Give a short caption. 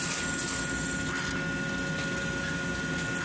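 Benchtop drill press running with a steady motor hum as a twist drill bit bores through a metal plate, with scratchy, high-pitched cutting noise that comes and goes as the bit bites.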